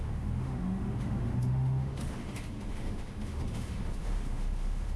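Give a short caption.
Mitsubishi Fuso Aero Star city bus's turbocharged 12.9-litre 6M70 diesel pulling away and accelerating through the gears of its manual gearbox, heard from inside the bus.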